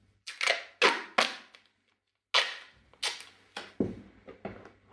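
Gaff tape being pulled off the roll and torn in a quick series of short, sharp rips.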